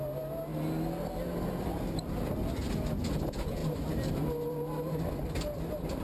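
Mitsubishi Lancer Evo IX rally car's turbocharged four-cylinder engine heard from inside the cabin, revving up and easing off through the gears at racing speed over loud road and cabin noise, with a few sharp knocks.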